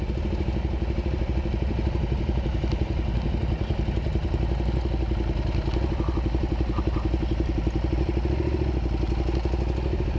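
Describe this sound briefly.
Ducati Diavel's L-twin engine running steadily as the motorcycle rides along, heard from a camera mounted on the bike.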